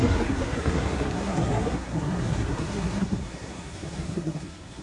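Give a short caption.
Thunder with rain.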